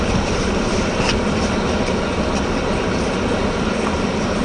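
Steady road and engine noise of a moving car, heard from inside the cabin through a dash-cam microphone, with a faint click about a second in.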